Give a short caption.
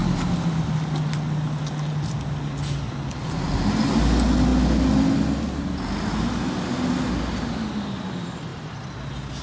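Diesel engine of a Mack MR garbage truck running and revving up and down as the truck drives off and works down the street.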